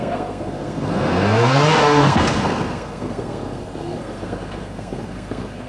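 Two-stroke trials motorcycle engine revving up in a single rising burst, which ends in a sharp knock about two seconds in as the bike hits the obstacle. The engine then runs on more quietly.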